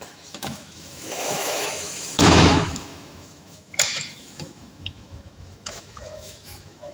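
Sliding glass patio door rolling along its track: a rushing rumble builds for about a second, then the door hits with a loud knock about two and a half seconds in, followed by a few light clicks.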